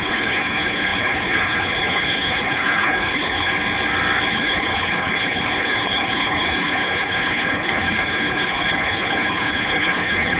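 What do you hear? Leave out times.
Emergency Alert System Required Weekly Test data tones played through a TV speaker.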